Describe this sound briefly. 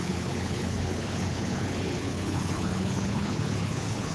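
Steady vehicle and traffic noise.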